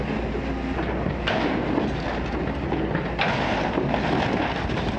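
Caterpillar tracked excavator's diesel engine running under load as its demolition attachment tears into a building's wall and roof, with crunching and cracking of breaking material. There are two sharp crashes, about one and a half seconds in and again at about three and a half seconds.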